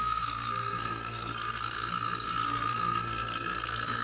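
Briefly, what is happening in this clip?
Refrigerant vacuum pump running steadily with a whining hum, evacuating the truck's air-conditioning system through a manifold gauge set.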